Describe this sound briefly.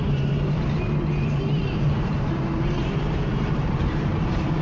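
Hino AK-1J bus engine running steadily under way, with loud, even road and drivetrain noise heard from inside the driver's cab.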